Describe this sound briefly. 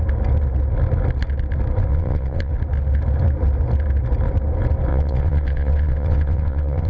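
Wind rushing over a bike-mounted action camera's microphone, with tyre and road noise from a bicycle rolling along: a steady, heavy low rumble.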